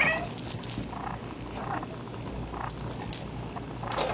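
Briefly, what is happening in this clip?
A cat and a small dog scuffling on carpet: soft taps and rustles of paws and bodies.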